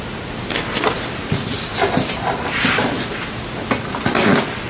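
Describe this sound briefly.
Hands pinning paper cards to a cork board: scattered light clicks and taps of push pins and paper handling.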